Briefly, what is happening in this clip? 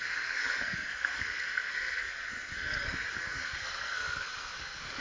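Shallow water washing gently along the shore of a sand spit, a steady hiss, with low gusts of wind on the microphone.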